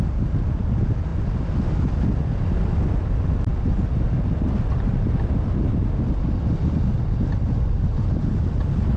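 Steady low rumble of wind buffeting the camera microphone, mixed with road noise from a moving car.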